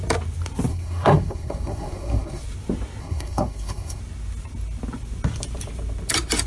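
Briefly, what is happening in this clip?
Phillips screwdriver driving screws back into the metal frame of a Star SP700 receipt printer: irregular small clicks and metal ticks.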